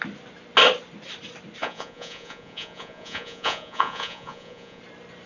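Household handling sounds: a sharp knock about half a second in, then scattered light clicks and taps, over a faint steady hum.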